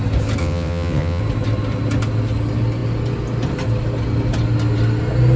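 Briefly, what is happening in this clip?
Tractor engine running under load, heard from inside the cab as it pulls a lowered seed drill.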